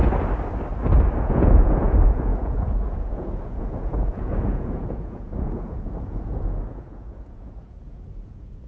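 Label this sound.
thunder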